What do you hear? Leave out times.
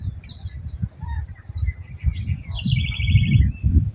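Small songbirds chirping continuously in quick high notes.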